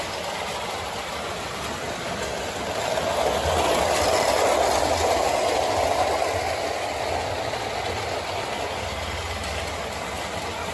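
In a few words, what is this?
model train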